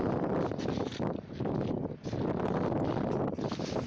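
Loud, gusting wind buffeting the microphone, easing briefly about halfway through, over the running of a six-wheeled all-terrain vehicle being pulled out of broken lake ice.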